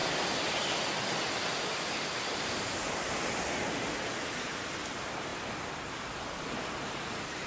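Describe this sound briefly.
Steady outdoor background noise, an even hiss without distinct events.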